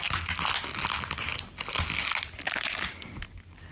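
Clear plastic blister packaging crinkling and crackling in irregular bursts as a small toy figure is handled in it, dying away over the last second.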